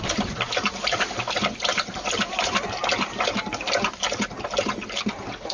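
Kangal dog lapping and slurping warm mash from a bowl in quick, irregular wet laps, several a second.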